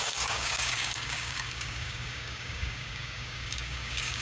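Thin printing tissue rustling and crinkling faintly as it is handled. The rustling comes in the first second and again near the end, with near quiet in between.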